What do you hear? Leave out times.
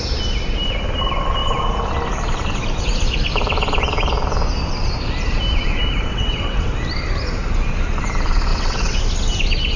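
Birds chirping in short, quickly repeated trills, one after another, over a steady low background rumble.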